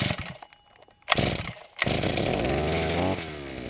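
Two-stroke chainsaw revved in two short blasts, then held at a longer rev that climbs in pitch, drops back about three seconds in and picks up again.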